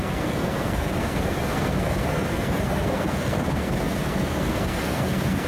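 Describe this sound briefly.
Boat engine droning steadily at a constant low pitch, with water rushing past the hull and wind buffeting the microphone.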